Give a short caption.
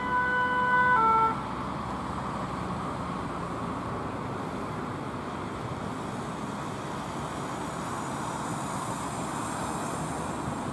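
French fire brigade rescue ambulance's two-tone siren alternating between its two notes, getting louder as the vehicle approaches and passes.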